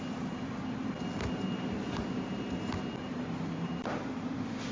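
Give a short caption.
Steady hum of kitchen ventilation.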